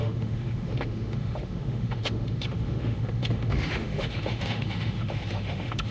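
Close-up chewing of a bite of a pulled pork cheeseburger: soft, wet mouth sounds and lip smacks in irregular clicks, over a low steady hum.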